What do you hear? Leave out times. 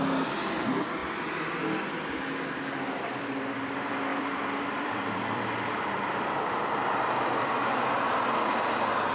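Car engine running hard under acceleration, its pitch climbing.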